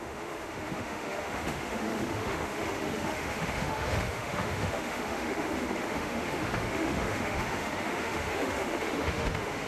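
Moving passenger train: a steady rumble of wheels on rails, with a faint, even clickety-clack over the rail joints.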